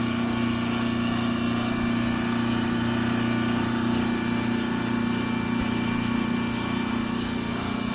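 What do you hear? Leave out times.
2003 AirEase Concept 1000 heat pump outdoor unit running in defrost mode: a steady compressor hum with many overtones while the frosted coil steams off.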